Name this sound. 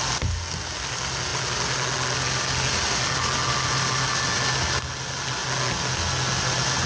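chainsaw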